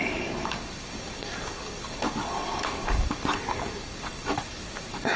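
Small plastic clicks and taps as fingers pry at and handle the hinged hull of a small plastic toy starship to open it, with a soft low bump about two and a half seconds in. A short sniff near the end.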